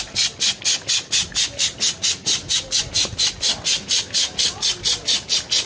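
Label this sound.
paint sprayer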